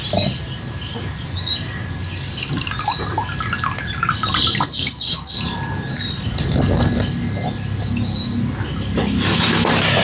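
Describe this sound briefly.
Water splashing and dripping as a landing net is lifted out of a fish pond, with small birds chirping in the background.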